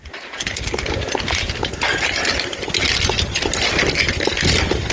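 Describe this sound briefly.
Climbing gear, metal hooks and fittings, clinking and rattling against a steel tower in many irregular sharp clicks over a steady rough noise.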